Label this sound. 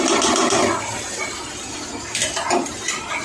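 spatula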